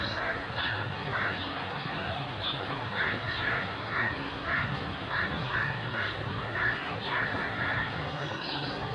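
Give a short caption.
Birds calling in the trees.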